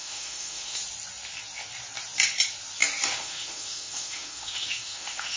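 Hot oil sizzling in a kadai as fried potato cubes are scooped out with a perforated metal skimmer, with clinks and scrapes of the skimmer, the loudest two about two and a half and three seconds in.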